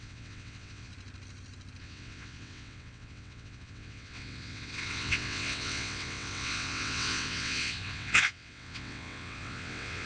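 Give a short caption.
Quad bike (ATV) engine running steadily at low revs.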